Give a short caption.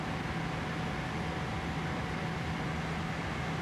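Steady cabin noise of a Boeing 777-300ER in cruise: the even rush of air and engine drone, with a constant low hum under it.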